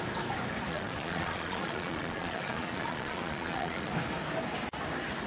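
Steady running, splashing water in an aquarium, as from a filter outflow pouring into the tank. The sound cuts out for an instant just after four and a half seconds in.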